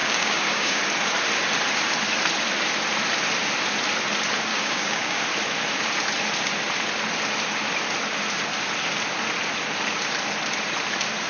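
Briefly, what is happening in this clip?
Heavy rain falling on concrete paving stones and the leaves of a shrub.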